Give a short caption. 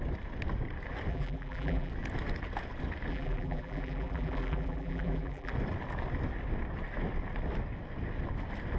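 Commencal Supreme downhill mountain bike descending a rocky gravel trail: a continuous rumble of tyres over stones with scattered sharp rattles and clicks from the bike, under heavy wind buffeting on the camera microphone.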